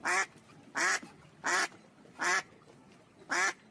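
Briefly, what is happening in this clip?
Mallard hen quacking.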